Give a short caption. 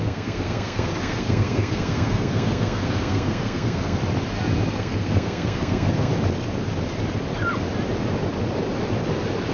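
Seaside beach ambience: a steady rush of wind on the microphone mixed with small waves washing in the shallows.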